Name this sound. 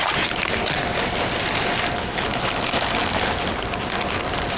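hands rustling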